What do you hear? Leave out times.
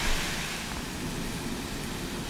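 Stir fry sizzling steadily in a hot stainless steel wok as it is stirred.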